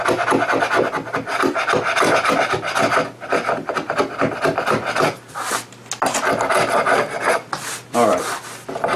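A broad steel chisel held flat, scraping a thin film of dried wood glue off a hardwood workbench top in rapid, repeated strokes, with short pauses about five and a half and seven and a half seconds in.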